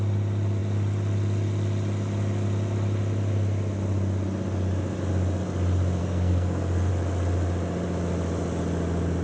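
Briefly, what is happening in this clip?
Helio H-295 Super Courier's geared Lycoming flat-six engine and propeller running at low taxi power. It is a steady, even drone with a slow pulsing beat in the first part and small shifts in pitch later on.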